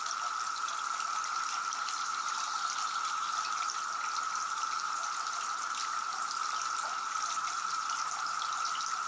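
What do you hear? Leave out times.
Two-tier garden fountain running steadily, water spilling from the upper bowl and splashing into the basin below.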